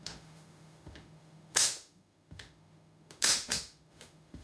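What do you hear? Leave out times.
Rubber-soled Cofra safety boots stomping on a hard plastic toy on a tiled floor: sharp plastic cracks and snaps.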